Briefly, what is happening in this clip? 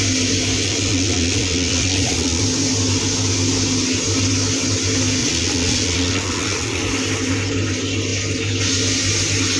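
Bathroom sink tap running into a small bin as it is washed by hand.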